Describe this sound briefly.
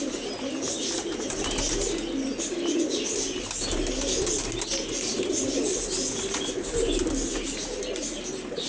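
A flock of domestic pigeons cooing together in a continuous low burble.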